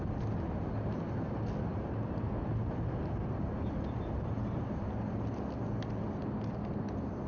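Union Pearson Express Nippon Sharyo diesel multiple-unit train running as it pulls away: a steady low diesel engine hum over a rumbling yard noise, with a few faint clicks.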